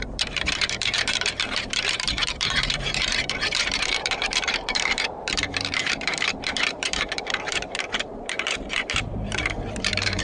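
Deer rattling antlers being clacked and ground together in rapid, irregular runs of clicks, with a brief lull about seven and a half seconds in: a rattling sequence that imitates two whitetail bucks sparring in the rut, to draw bucks in.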